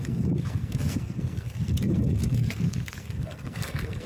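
Wind buffeting the microphone: a gusty low rumble that swells about half a second in and again, most strongly, around two seconds in, with a few faint clicks.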